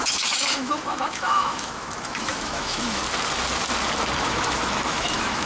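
An egg frying on a hot oiled flat-top griddle: a loud burst of sizzling as it hits the oil in the first second, settling into a steady sizzle.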